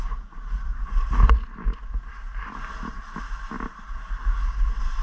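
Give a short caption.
Wind buffeting the microphone of a helmet-mounted action camera while skiing, over the hiss and scrape of skis sliding on packed, chopped snow.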